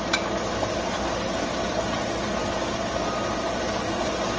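Diced ham frying in a pot on the stove: a steady sizzle, with one light click about a third of a second in.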